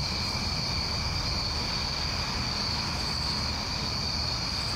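Steady chorus of night-singing insects, a constant high-pitched trill, over a faint low background hum.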